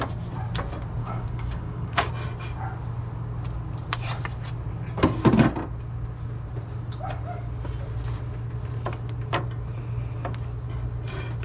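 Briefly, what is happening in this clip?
Metal hand tools and parts clinking and clanking in irregular bursts during reassembly work on a car, over a steady low hum.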